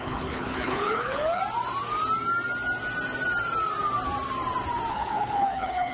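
A siren winding up, one long slow rise in pitch over about two seconds, then slowly falling, over steady background noise.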